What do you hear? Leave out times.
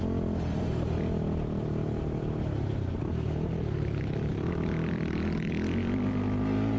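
An off-road vehicle's engine being ridden, its pitch climbing and dropping again and again as the throttle is opened and closed.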